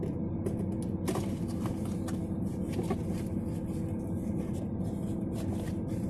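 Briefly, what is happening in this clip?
Cardboard mailer box being handled and opened: scattered rustling and scraping of cardboard flaps.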